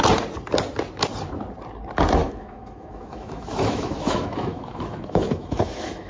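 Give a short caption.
Brown paper takeaway bag rustling and crinkling as a white hinged takeaway food box is pulled out and handled, with irregular clicks and knocks from the box.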